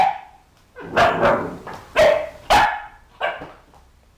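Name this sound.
dog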